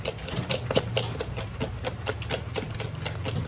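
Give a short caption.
Granulated garlic being shaken from a spice container into a glass bowl of flour: a quick, uneven run of small clicks and taps over a faint low hum.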